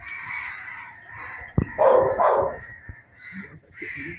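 Animal calls: two loud, harsh calls about two seconds in, just after a sharp click, with fainter calls near the end.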